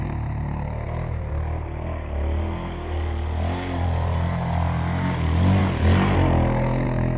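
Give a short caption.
Yamaha Raptor sport quad's engine revving up and down as it is ridden through sand, its pitch rising and falling with the throttle.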